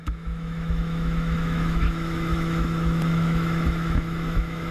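Short SC.7 Skyvan's twin turboprop engines droning steadily in the cabin, a constant hum with gusts of wind rumbling on the microphone. The sound dips briefly just after the start.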